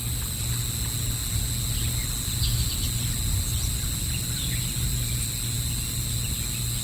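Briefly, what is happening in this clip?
Juvenile bald eagles squeeing.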